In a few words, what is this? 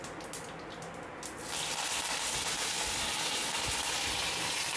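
frying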